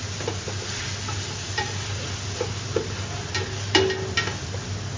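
Wooden spoon stirring onion and ham frying in oil in a stainless steel stockpot, with a steady sizzle. The spoon knocks against the pot now and then, loudest about four seconds in, where it gives a brief metallic ring.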